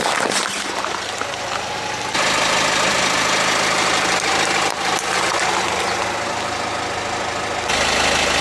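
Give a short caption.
A car creeping forward with its engine running at low speed while its tyre rolls over small plastic toys, with a cluster of cracks and crunches as each toy is crushed. The sequence repeats several times, with a different toy each time.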